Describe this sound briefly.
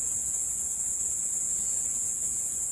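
Steady high-pitched chorus of insects, unbroken throughout.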